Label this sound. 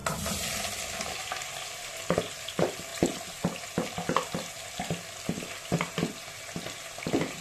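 frying vegetables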